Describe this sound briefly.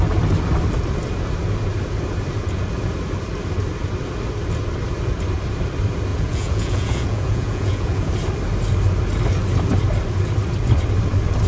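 Car running along a road, heard from inside the cabin.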